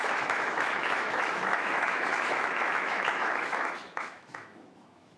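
Audience applauding, then dying away about four seconds in with a few last scattered claps.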